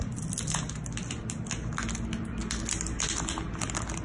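Thin clear plastic protective film being peeled off a smartwatch, crinkling and crackling in irregular small clicks.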